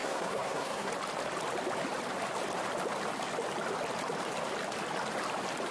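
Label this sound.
running water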